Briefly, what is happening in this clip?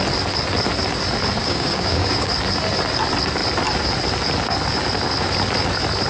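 Insects trilling steadily in a high, slightly pulsing chorus.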